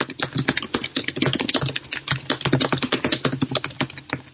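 Typing on a computer keyboard: a quick, steady run of keystrokes. It starts just after the beginning and stops shortly before the end.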